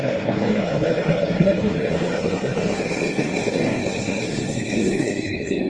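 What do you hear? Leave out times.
A ČD electric multiple unit pulls away.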